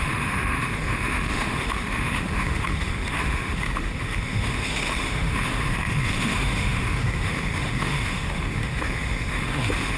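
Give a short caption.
Steady wash of choppy water and wind against a kayak being paddled, with a few sharper splashes.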